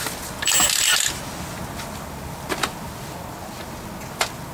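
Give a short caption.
Socket ratchet with a 22 mm deep socket and extension turning the nut off the lower shock mounting bolt, while a 19 mm wrench holds the bolt head. It comes as bursts of ratcheting.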